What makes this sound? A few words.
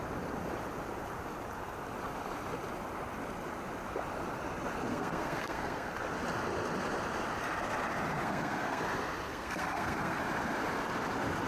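ocean waves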